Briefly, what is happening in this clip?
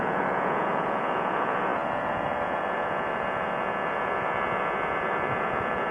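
Quicksilver ultralight's engine and propeller droning steadily in cruise flight, with wind rushing past the open airframe.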